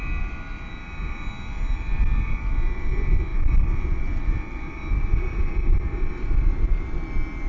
Townparks, Co. Leitrim, Ireland - The Sunken Hum Broadcast 357 - Aeolian Wind Harps In Carrick On Shannon Part 3 - 23 December 2013
One of my favorite sounds, one more time.....the wind harps of Carrick on Shannon.